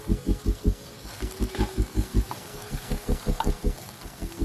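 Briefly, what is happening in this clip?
Chopped okra sizzling in hot oil in a pan while a steel spoon stirs it, scraping the pan in quick repeated strokes that come in runs over a steady hiss.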